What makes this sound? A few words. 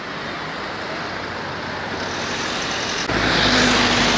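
traffic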